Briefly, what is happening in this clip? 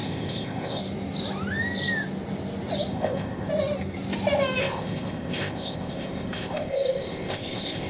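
Outdoor ambience of small birds chirping repeatedly, with a few gliding calls and a faint steady hum.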